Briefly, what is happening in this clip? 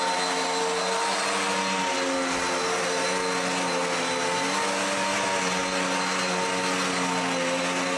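Dirt Devil Endura Max upright vacuum cleaner running on carpet: a loud, steady motor whine over rushing air, its pitch wavering slightly as the head is pushed over the pile.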